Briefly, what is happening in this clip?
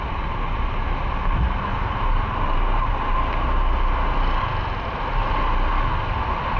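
Motorcycle riding in city traffic: the engine running under steady wind and road rumble on the microphone.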